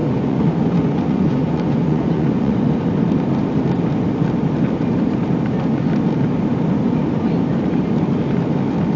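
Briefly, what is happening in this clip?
Airbus A320 cabin noise on approach.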